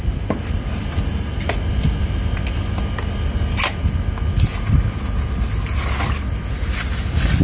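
A handful of short, sharp knocks and clicks from hands handling a tin can and a small cardboard box on a tiled floor, the loudest nearly four seconds in, over a steady low background rumble.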